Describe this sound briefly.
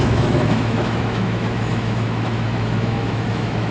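Jet engines idling on the airfield.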